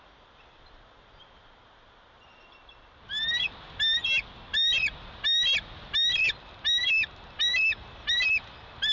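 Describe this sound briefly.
Bald eagle on its nest calling.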